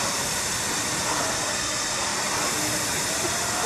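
Indoor rowing machine in use: a steady whooshing hiss of its spinning flywheel, with a few faint short squeaks or whirs from the machine.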